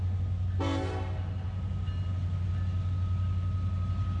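Diesel freight locomotives approaching with a steady low engine rumble, giving a short horn blast about a second in as they sound for the grade crossing; the next long blast begins at the very end.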